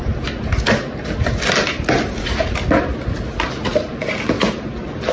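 Cardboard box crackling and tearing as a husky bites and paws it apart: a string of sharp snaps and crinkles, roughly one a second.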